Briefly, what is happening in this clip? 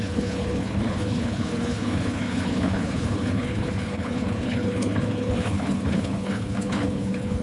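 Hitachi crawler excavator's diesel engine running steadily under working load as the bucket digs soil.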